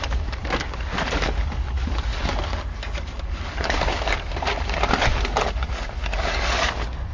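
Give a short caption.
Paper bag crinkling and rustling, with hay and straw rustling, as a rabbit noses and digs around inside the bag for food. An irregular run of dry crackles and crunches, with a steady low rumble underneath.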